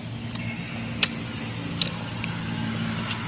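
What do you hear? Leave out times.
Eating sounds: short sharp mouth clicks and smacks while chewing.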